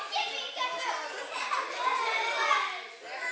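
Young children chattering and calling out during play, with a sudden loud, rising high-pitched shout from a child just before the end.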